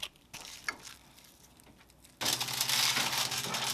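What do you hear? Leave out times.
Kitchen handling sounds: a run of sharp clicks and knocks.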